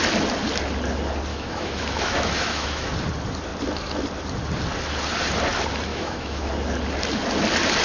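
Swimming pool water splashing and sloshing just after a person jumps in, with the water churning as he climbs out over the edge. A louder burst of noise comes right at the end.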